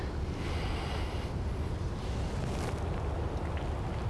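Wind buffeting the microphone: a steady low rumble with a thin hiss above it and no separate sounds standing out.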